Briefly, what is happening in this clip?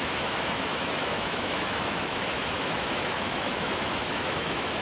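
Loud, steady rush of water from an alpine stream tumbling over rocks below a cascading waterfall.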